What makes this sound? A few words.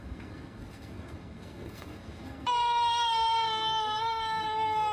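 child crying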